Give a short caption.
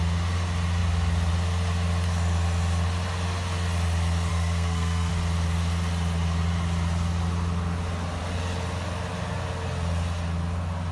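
Bobcat S130 skid-steer loader's diesel engine running steadily with a low drone as the machine pushes and piles snow with its bucket.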